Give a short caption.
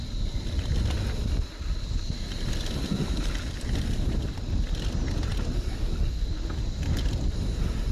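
Mountain bike riding down a dirt trail: a heavy wind rumble on the microphone mixed with tyre noise and the rattle of the bike over the ground.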